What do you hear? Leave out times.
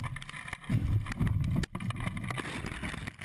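A car engine revving hard.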